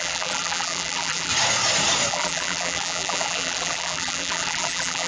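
Wire whisk stirring milk with semolina and sugar in a stainless steel pot: a steady swishing with light taps and scrapes of the wires against the pot.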